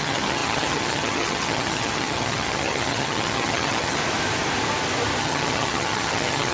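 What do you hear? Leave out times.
Heavy tropical rain pouring steadily onto a street and roofs, a constant dense hiss.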